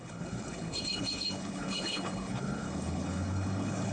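Heavy diesel engine of a wheel loader running steadily as it reverses, its back-up alarm beeping about a second in and again at two seconds.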